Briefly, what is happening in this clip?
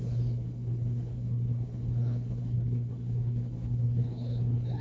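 Newborn kittens mewing: a few short, high cries that rise and fall in pitch.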